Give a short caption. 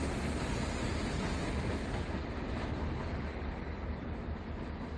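Two coupled diesel locomotives led by X class X54 running light engine, a steady low engine drone over rail noise.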